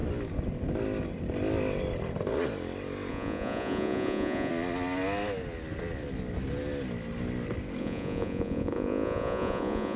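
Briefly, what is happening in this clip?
Yamaha YZ465 two-stroke single-cylinder motocross engine running hard under race load, heard from on the bike. Its pitch rises and drops back again and again as the rider works the throttle and gears.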